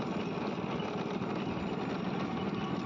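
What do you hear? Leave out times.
Motorcycle engine running steadily at low speed, keeping pace with walking bullocks.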